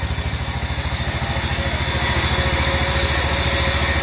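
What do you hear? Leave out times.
A large band sawmill runs steadily as its blade rips lengthwise through a teak slab. The machine's drone has a fast, even pulse.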